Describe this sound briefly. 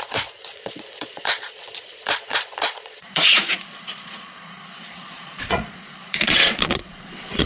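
Chef's knife chopping a potato into chunks on a plastic cutting board.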